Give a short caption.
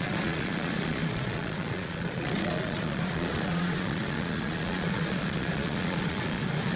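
Go-kart engines running as several karts lap the track, a steady droning hum.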